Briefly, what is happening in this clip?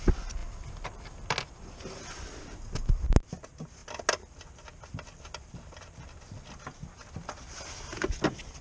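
Metal parts and hand tools being handled under a car bonnet: scattered clinks, knocks and rubbing.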